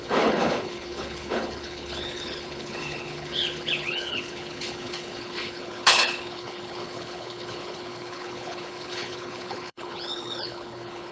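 Water swished by a hand in a plastic bowl, then handling noises, with a steady low hum underneath. A bird calls a few times in the background, in short chirps that rise and fall in pitch.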